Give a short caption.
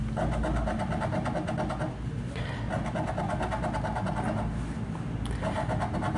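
A coin scraping the coating off a scratch card in three spells of quick back-and-forth strokes, with short pauses between them.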